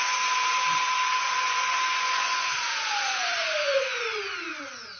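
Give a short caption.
Compact trim router spinning up to a high whine and cutting a square pocket in hardwood, its pitch wavering as the bit works under load.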